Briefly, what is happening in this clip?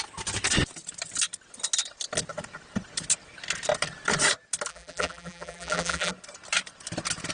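Handling noise of drywall work: irregular clicks, knocks and light metallic clatter.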